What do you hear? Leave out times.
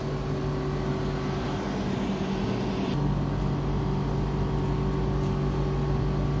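Portable dehumidifier running: a steady machine hum with a low drone and a few constant tones.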